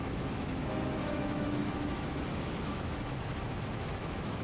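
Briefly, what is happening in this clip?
Helicopter in level cruise flight: steady, unchanging rotor and engine noise mixed with rushing air.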